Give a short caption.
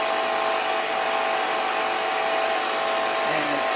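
Graco Magnum X5 airless paint sprayer's electric piston pump running steadily in prime mode, drawing paint up the suction tube and out the drain tube.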